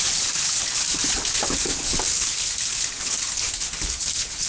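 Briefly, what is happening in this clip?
Cardboard box being opened by hand: the flaps and lid scraping and rustling.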